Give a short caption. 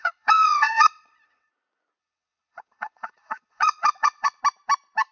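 Geese calling.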